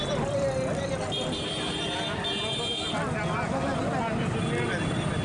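Several people talking over street traffic, with a high-pitched vehicle horn sounding twice about one and a half seconds in: a held blast of about a second, then a shorter one.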